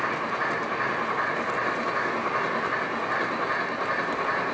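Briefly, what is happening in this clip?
O gauge model steam locomotive and its cars running on three-rail track, heard close up from a flatcar in the train: a steady rolling and motor running noise with a fast, even ripple, unchanging throughout.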